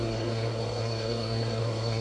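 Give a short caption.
Vacuum cleaner motor running steadily, a deep hum under a high whine.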